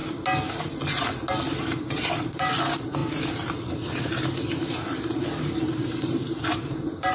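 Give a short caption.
Wooden spatula stirring dry millet grains in a stainless steel pan as they toast over low heat: repeated scraping strokes with the grains rustling against the metal, over a steady low hum.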